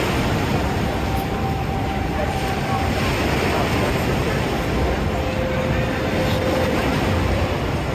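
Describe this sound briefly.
Waterfront ambience.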